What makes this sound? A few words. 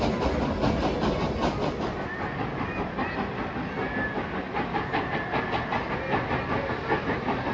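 steam train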